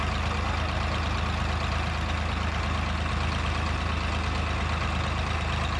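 Two farm tractors' diesel engines running steadily with a deep, even hum.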